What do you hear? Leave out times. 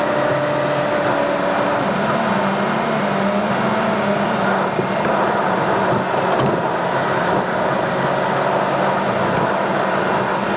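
Car driving on a wet road, heard from inside the cabin: steady engine hum and tyre noise, the engine's pitch drifting slowly up and down with speed.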